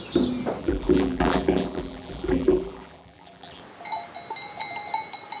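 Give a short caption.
Goat bells ringing steadily as a herd of goats moves.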